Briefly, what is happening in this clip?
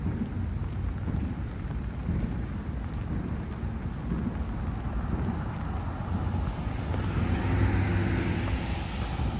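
Steady rain falling on pavement.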